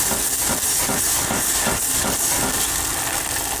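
Metal wire whisk stirring a thick roux of butter, flour and a little beef broth in a stone-coated saucepan, the paste sizzling. The whisk strokes come about twice a second, then ease off near the end.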